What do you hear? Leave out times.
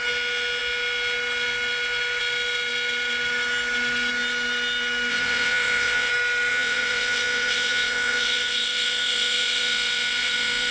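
HTG6090 4-axis CNC router's spindle running with a steady high whine while its bit carves a wooden blank turning on the rotary axis. The cutting noise above the whine swells and eases as the bit moves over the carving.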